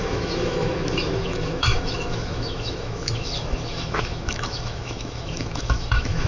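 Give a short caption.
Close-miked chewing and eating of instant noodles, with a metal spoon clinking and scraping against a glass bowl. Scattered short clicks throughout.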